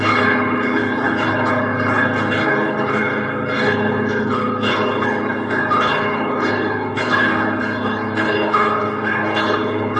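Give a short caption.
A set of five fixed church bells cast by Prospero Barigozzi in 1928 (Do4, La♭3, Mi♭3, Do3 and a 3.5-ton La♭2) rung in a full solemn peal. Hand-swung clappers strike the stationary bells in quick, overlapping strokes, and the deepest bell's low note drops out and comes back during the peal.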